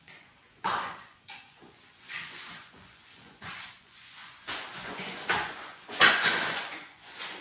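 Irregular rustling and knocking of things being handled, loudest about six seconds in.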